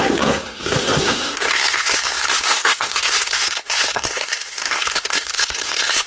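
Parcel packaging unwrapped by hand: a plastic postal bag, then brown paper wrapping and clear plastic inside it, crinkling and crumpling in a dense run of sharp crackles and rustles.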